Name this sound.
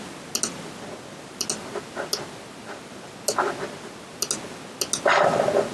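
computer mouse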